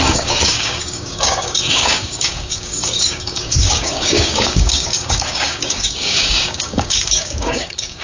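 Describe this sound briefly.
A cane corso and a puppy play-fighting: irregular dog vocal noises and mouthing, with scuffling as they wrestle.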